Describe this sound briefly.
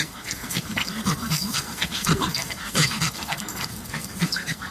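A Yorkshire terrier and another small dog play-fighting.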